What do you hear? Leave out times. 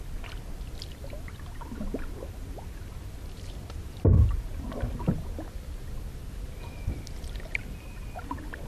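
Kayak paddle strokes: soft splashes and drips of water as the blade dips. A few dull knocks stand out.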